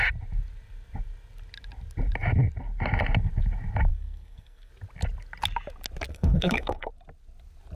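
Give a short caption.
Water sloshing and gurgling around a camera at the waterline.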